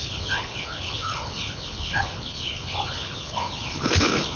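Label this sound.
turkey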